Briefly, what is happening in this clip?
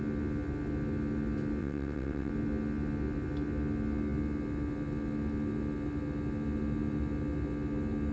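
Cabin noise of an Airbus A320-family jetliner in flight: a steady low rush of engine noise and airflow with several steady hum tones.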